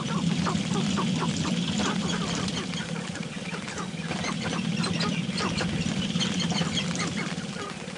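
Sharp-tailed grouse displaying on a lek: many males give quacking clucks and cackles over a steady low buzz from the rapid foot-stamping and tail-rattling of the dancing birds. The buzz stops shortly before the end.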